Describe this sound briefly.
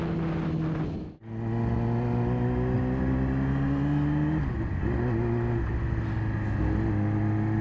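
Yamaha R6's inline-four engine through an Akrapovic full exhaust, cruising at fairly steady revs with a slight rise and fall in pitch.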